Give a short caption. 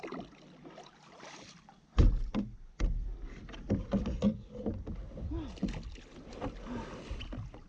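Sit-on-top fishing kayak drifting after a hard paddle: water lapping at the hull and scattered knocks and clicks from the paddle and gear against the kayak.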